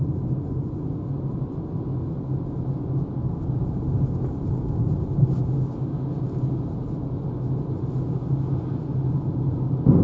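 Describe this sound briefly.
Inside the cabin of a 2013 Renault Zoé electric car speeding up on a wet road: steady tyre and road rumble that grows slowly louder as speed rises.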